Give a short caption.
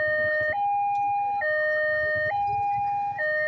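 Railroad crossing warning alarm sounding from the signal's loudspeaker.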